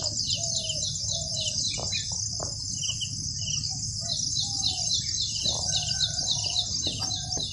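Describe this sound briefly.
A steady high-pitched chorus of insects, finely pulsing throughout, with a bird giving several runs of short, low, repeated calls.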